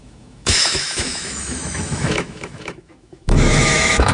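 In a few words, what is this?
headphones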